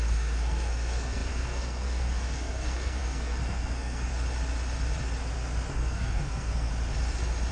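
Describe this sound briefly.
Steady low rumble of a vehicle driving along a paved road, heard from a camera mounted on it.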